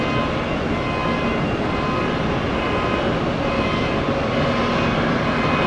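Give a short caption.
Jet airliner engines running, a steady rush with a faint whine.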